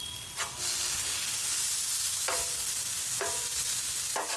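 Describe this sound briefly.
Cauliflower rice and chopped onions sizzling on a steel flat-top griddle, with two metal spatulas scraping and clacking against the cooking surface in quick runs of strikes, some leaving a brief metallic ring.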